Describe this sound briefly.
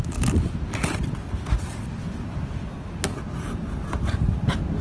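Hands handling a cardboard box and scratching at its packing tape.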